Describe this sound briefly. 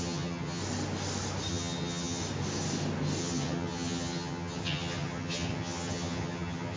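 Chalk on a blackboard: quick, irregular strokes scratching and tapping as a bar of a chart is shaded in dark. A low steady hum runs underneath.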